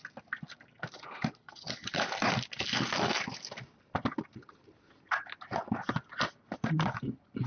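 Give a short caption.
Packaging of a trading-card box being torn open and crinkled by hand.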